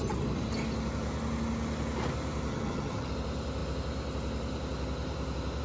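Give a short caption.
McNeilus split-body rear-loader garbage truck running with its engine raised while the packer compacts heavy trash, with several sharp knocks and bangs from items going into the hopper.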